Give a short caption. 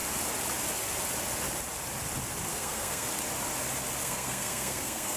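Steady rush of river water with splashing as a cast net holding thrashing fish is dragged through the shallows, over a low steady hum that drops out now and then.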